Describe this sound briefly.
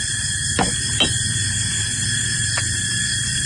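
Small porcelain teaware clinking a handful of times as tea is poured from a pitcher into little cups.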